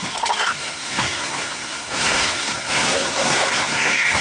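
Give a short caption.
Woven plastic tarpaulin rustling and flapping as it is shaken out and spread, with short high-pitched calls now and then.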